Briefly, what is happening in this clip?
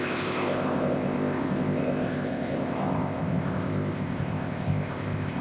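Airbus A321 airliner's twin jet engines at takeoff thrust during the takeoff roll.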